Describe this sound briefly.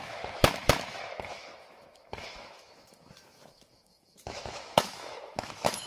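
Pistol shots fired in a practical-shooting course of fire.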